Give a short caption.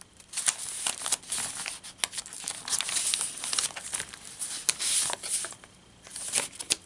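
Paper rustling and crinkling as the pages and paper pockets of a handmade junk journal are turned and handled. The rustling comes and goes irregularly.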